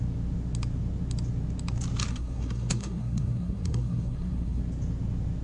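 Computer keyboard keystrokes and clicks, a dozen or so scattered taps at uneven intervals, over a steady low hum.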